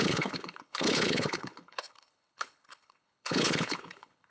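Vintage 1970s Stihl S10 two-stroke chainsaw being pull-started with the choke off, three pulls, each giving a short loud burst from the engine that dies away. It does not keep running, which the owner puts down to the low-speed jet set too lean.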